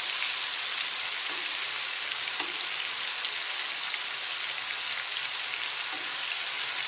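Marinated chicken pieces sizzling steadily as they shallow-fry in a little oil in a non-stick pan, cooked just through rather than deep-fried.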